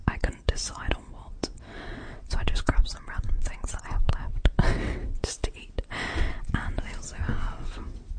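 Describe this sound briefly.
A woman whispering close to the microphone, with many small sharp clicks between the words.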